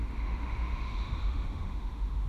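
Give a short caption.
Wind rumbling on the microphone of a moving car, with road noise.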